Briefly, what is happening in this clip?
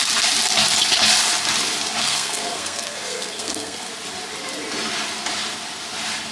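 A rolled lachha paratha sizzling on a hot tawa.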